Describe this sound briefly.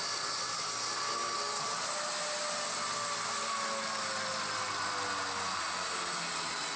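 Walkera V120D02S micro RC helicopter in flight: a steady high-pitched whine from its electric motor and rotors.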